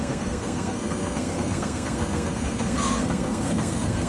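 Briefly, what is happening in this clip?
Steam train running along the track: a steady rumble of wheels on rail.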